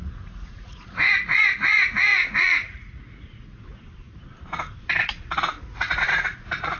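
Duck call quacking: five loud, evenly spaced quacks, then, about two seconds later, a quicker, choppier run of shorter quacks.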